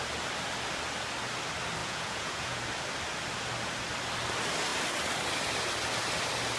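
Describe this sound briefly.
Small sliding waterfall and creek.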